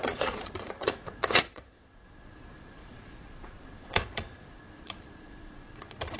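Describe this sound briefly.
The piano-key transport buttons of a Superscope C-205 cassette recorder being pressed and released: a series of sharp mechanical clacks and clunks.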